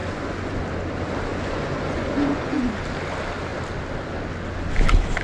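Steady wash of water and wind at the shore. About four and a half seconds in, a louder low rumble sets in, with a few sharp clicks.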